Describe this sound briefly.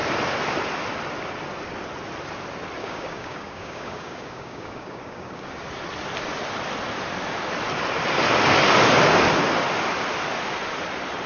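Small ocean waves breaking and washing up a sandy beach.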